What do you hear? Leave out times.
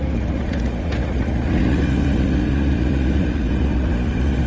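Motorcycle engine running on the move, with wind rushing past the microphone.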